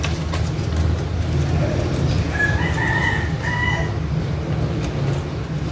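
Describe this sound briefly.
Origami paper crinkling faintly as it is folded, with a few soft clicks, over a steady low hum.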